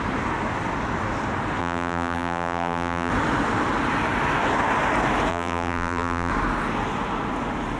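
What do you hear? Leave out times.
Cars driving past on a wet road, their tyres hissing on the wet surface. The sound swells and fades several times as each car goes by, over steady street traffic.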